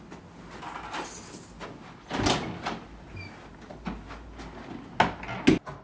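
A door being opened and pulled shut, with a loud knock near the middle, then two sharp clicks of the latch and lock as it is locked from the outside.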